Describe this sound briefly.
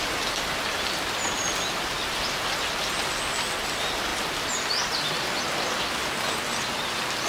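Steady rain falling, an even hiss of many drops on surfaces.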